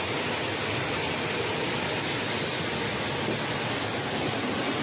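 A torrent of muddy floodwater rushing by: a loud, steady rush of water.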